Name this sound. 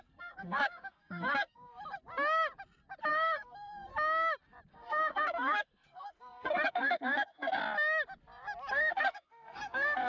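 goose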